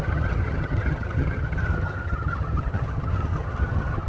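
Motorcycle riding at a steady road speed, heard from the rider: a steady engine drone under a heavy rumble of wind on the microphone.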